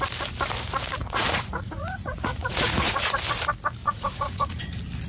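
A chicken clucking: runs of short, evenly spaced clucks near the start and again near the end, with a wavering call about two seconds in.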